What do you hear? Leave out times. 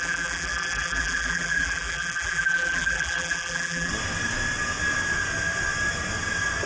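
Venom Ozone 3-channel coaxial RC helicopter in flight.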